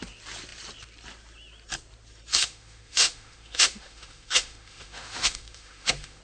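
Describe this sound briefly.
Long-handled bark spud peeling bark off a log.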